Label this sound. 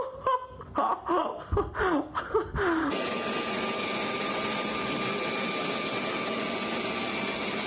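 leaf blower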